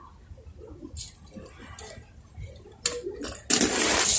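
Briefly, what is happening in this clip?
Small toy cars rolling down a wooden board slope and across concrete.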